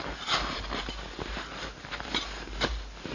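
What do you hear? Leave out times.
Rustling of a jacket and backpack as gear is handled in the snow, with scattered sharp clicks and knocks.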